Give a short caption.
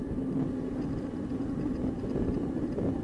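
Electric mountain bike's motor running at about a quarter of its power with a loud, steady whine, over a rough, uneven low rumble from riding the dirt trail.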